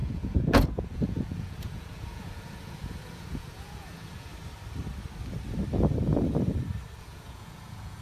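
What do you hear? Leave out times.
Knocks and handling noise of someone climbing out of a car.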